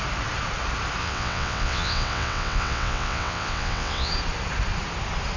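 Woodland ambience: a steady high insect hiss, with a short rising call repeated about every two seconds.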